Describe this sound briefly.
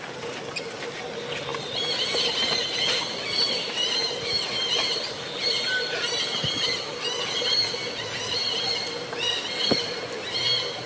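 Baby macaque screaming to call its mother.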